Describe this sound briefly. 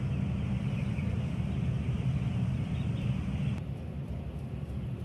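Steady mechanical rumble inside a broiler chicken house, from its ventilation fans and gas space heaters.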